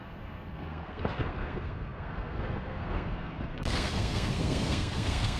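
Wind buffeting the microphone while snowboarding downhill, with the board's base and edges scraping over the snow. The rush gets suddenly louder about three and a half seconds in.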